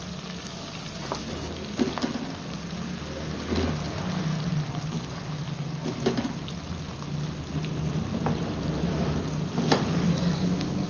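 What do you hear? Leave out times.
Potatoes and mutton sizzling as they fry in the masala in a pot.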